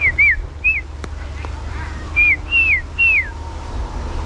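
Green pigeon calling: six short, clear whistled notes, each falling in pitch, in two groups of three about two seconds apart.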